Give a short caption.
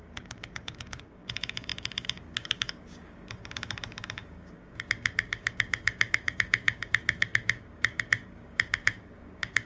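Typing on a Monstargear Sangeo65 mechanical keyboard with stock pre-lubed Owlab Neon switches on an aluminium plate, modded TX stabilisers, GMK Hennessey keycaps and no foam.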